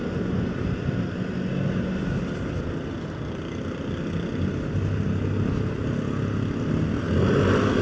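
Onboard sound of a motorcycle riding along a road: the engine running steadily under wind and road noise, growing a little louder near the end.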